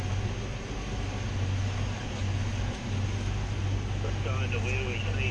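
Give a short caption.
John Deere 7530 tractor's six-cylinder diesel engine running steadily as a constant low drone, heard from inside the cab as the tractor drives along the road.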